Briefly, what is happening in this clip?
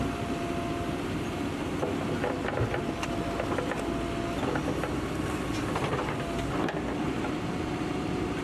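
Mahindra Earthmaster SX90 backhoe loader's diesel engine running under load as the backhoe arm digs and swings, with a steady high whine that breaks off and returns many times and a few clanks.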